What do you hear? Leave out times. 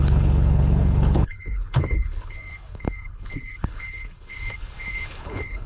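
Pickup truck engine idling steadily and loud.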